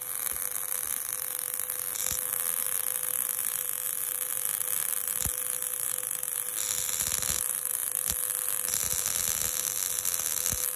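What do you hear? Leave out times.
MIG welding arc running one continuous push-pass bead on steel plate and tube: a steady, unbroken sizzle with a constant hum.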